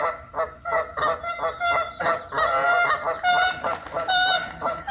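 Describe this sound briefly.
Canada geese honking.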